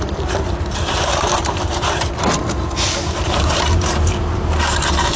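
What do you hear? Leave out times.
Scrap wood and thin splinters clattering and knocking against each other as they are dropped into a ceramic tandoor and shuffled into place by hand, with irregular scraping and rustling over a steady low hum.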